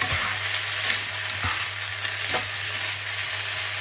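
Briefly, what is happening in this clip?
Vegetables stir-frying in a hot granite-coated wok: a spatula scraping and clacking against the pan over a light sizzle.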